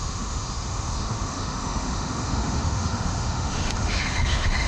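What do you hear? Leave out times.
Riverside ambience: a steady hiss of insects and distant traffic.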